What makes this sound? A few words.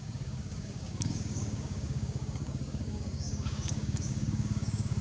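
engine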